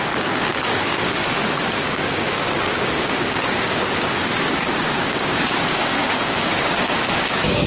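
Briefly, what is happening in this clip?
Steady patter and trickle of small water flows, with scattered tiny splashes and drips.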